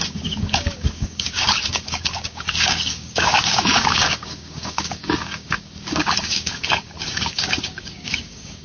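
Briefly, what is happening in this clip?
Hands splashing and sloshing in shallow muddy water, with short wet splats and squelches of mud as they feel along the bottom for fish.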